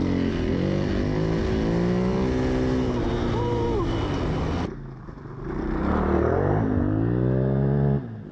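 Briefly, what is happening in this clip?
2019 KTM 500 EXC-F single-cylinder four-stroke dirt bike engine under hard throttle, its revs climbing in steps as it shifts up through the gears.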